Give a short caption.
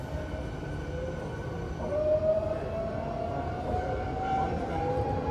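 Onboard running sound of a Hankyu 7300 series electric train: a steady rumble of the wheels on the rails.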